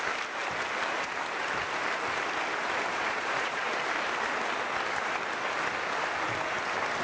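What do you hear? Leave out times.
Audience applauding steadily in a hall.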